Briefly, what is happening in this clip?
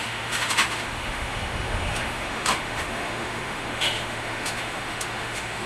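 Screwdriver shaft knocking and scraping lightly against a small plastic cup a few times.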